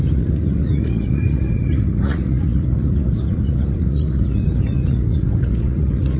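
Birds calling outdoors: short chirps and rising calls, with one held whistle about one and a half seconds in. Beneath them runs a steady low rumble. A sharp click comes near two and a half seconds in and another near the end.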